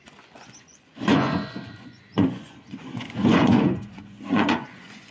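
Heavy chestnut logs shifted and dragged across a steel trailer bed: four loud scrapes and knocks about a second apart, the first with a metallic ring.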